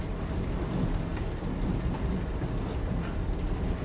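Steady low rumble of room noise in a lecture hall, with no speech.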